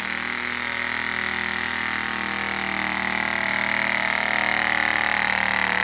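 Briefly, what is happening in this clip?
Riding garden tractor's engine running hard under load while it drags a weight-transfer pulling sled.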